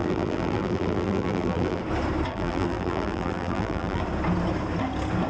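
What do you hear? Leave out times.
Engine of a 1999 Jessop three-wheel road roller running steadily, with a low, even rumble.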